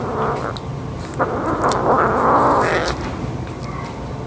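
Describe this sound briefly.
Young kitten eating wet cat food from a spoon and making small cat sounds.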